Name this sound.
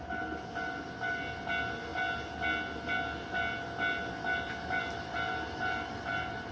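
crossing bell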